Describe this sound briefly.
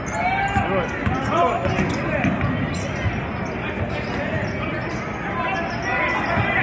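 A basketball dribbled on a hardwood gym floor, with people's voices calling out over the steady din of a crowded gym.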